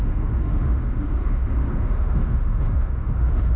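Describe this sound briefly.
Steady low rumble of a car driving, heard from inside the cabin: engine drone and tyre noise on the asphalt, without changes in pitch.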